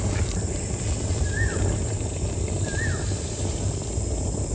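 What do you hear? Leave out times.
Outdoor garden ambience: insects buzzing steadily at a high pitch.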